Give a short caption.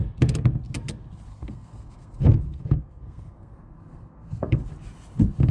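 Irregular clicks, knocks and thumps of a cargo tie-down strap and its metal hooks being handled and adjusted against a floor tie-down point.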